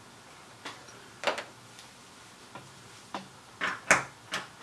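A string of about eight small clicks and knocks, the loudest about four seconds in, as the soldering iron is put down and the circuit board is taken out of the helping-hands clips and handled.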